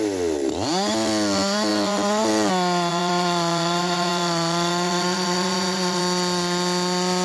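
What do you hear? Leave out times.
Ported Echo CS-4910 two-stroke chainsaw with a 20-inch bar and 8-pin rim sprocket cutting through a large oak round at full throttle.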